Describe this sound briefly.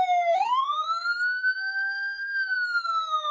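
Emergency vehicle siren heard close up, sounding a wail: the pitch rises quickly, holds briefly at the top.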